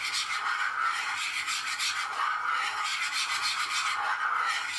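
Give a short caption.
A thin metal utensil whisked fast around a black pot, beating a salad dressing.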